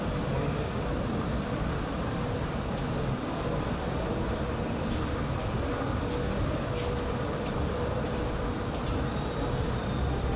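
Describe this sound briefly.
Steady low rumble of background noise with a faint steady hum.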